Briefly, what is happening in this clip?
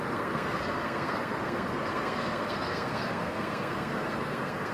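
Diesel engine of a Peterbilt semi truck running as it pulls a loaded flatbed trailer slowly through the lot, growing louder as it comes closer.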